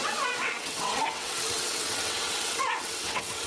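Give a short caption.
Vacuum cleaner running steadily, a constant hiss of air with a steady whine, its hose nozzle working over a tile floor.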